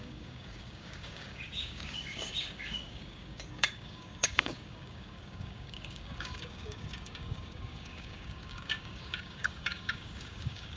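Metal ladle and spatula clinking against a steel wok and utensils: two sharp clinks about three and a half to four and a half seconds in, with scattered lighter taps and ticks before and after, over a steady low rumble.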